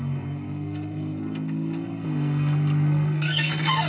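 The 352 cubic-inch V8 of a 1958 Ford Fairlane 500 Skyliner idling steadily, its note shifting slightly and getting a little louder about halfway through.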